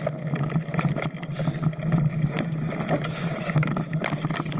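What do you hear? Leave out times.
Mountain bike riding fast down a dirt singletrack trail: steady tyre and frame noise with a low hum, broken by frequent sharp knocks and rattles as the bike hits bumps and roots.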